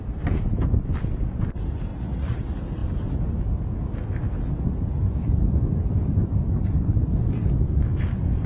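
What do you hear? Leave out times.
Gasoline two-stroke DLE-55 engine of a large RC model warplane running steadily, spinning its propeller, with wind noise on the microphone.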